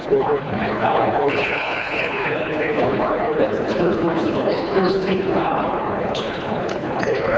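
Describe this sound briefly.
Basketball bouncing on a hardwood gym floor under indistinct crowd chatter, echoing in a large gym.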